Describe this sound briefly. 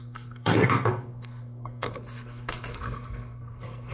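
Hard plastic clicks, knocks and scraping as a gas string trimmer's air filter cover and housing are unscrewed and pulled off with a screwdriver.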